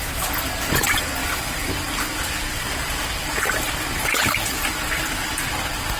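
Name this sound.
frog splash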